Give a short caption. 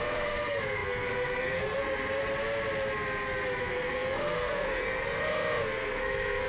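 Racerstar BR2205 2600KV brushless motors and Dalprop propellers on an FPV racing quad whining.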